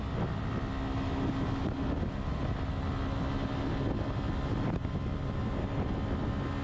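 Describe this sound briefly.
Yamaha Y15ZR's 150 cc single-cylinder four-stroke engine, on its standard exhaust, running at a steady cruising speed.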